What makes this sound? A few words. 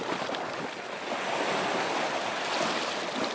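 waves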